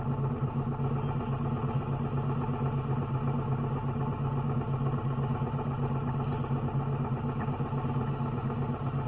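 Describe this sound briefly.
Motorcycle engines idling steadily at a standstill, close to the microphone, with no revving.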